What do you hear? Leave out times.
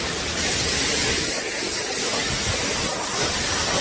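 Waterfall: falling water making a steady rushing noise.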